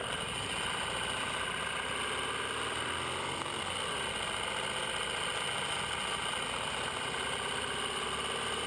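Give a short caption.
Motorcycle engine heard from on board, most likely the AJS 650 CSR parallel twin, pulling away from a standstill and riding on at low speed. Its note rises and falls several times as it accelerates and changes gear.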